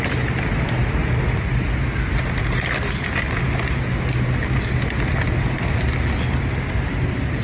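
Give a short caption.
Steady low hum like a motor vehicle running.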